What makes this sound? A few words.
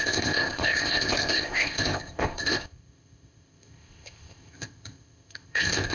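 spoon in glass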